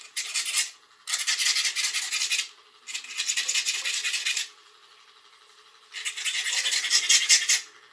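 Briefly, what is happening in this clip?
Hand filing of a small part during the repair of a rotary tattoo machine.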